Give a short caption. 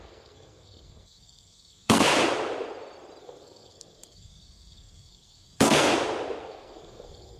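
Shots from a .31-caliber black-powder cap-and-ball pocket revolver, a Pietta replica of the 1863 Remington pocket model.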